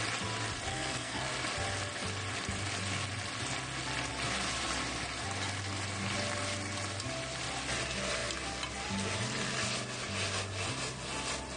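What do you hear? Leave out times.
Green bell pepper pieces sizzling as they are stir-fried in oil and sauce in a frying pan. The chopsticks stirring them click against the pan a few times.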